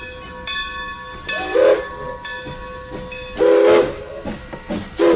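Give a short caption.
Santa Maria Valley No. 205 steam locomotive working past with a freight train.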